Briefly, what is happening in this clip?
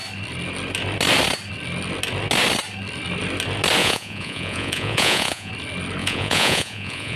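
Homemade automatic saw-sharpening machine running.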